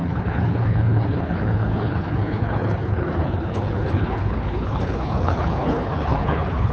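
Steady outdoor city background noise: a low, continuous rumble of traffic.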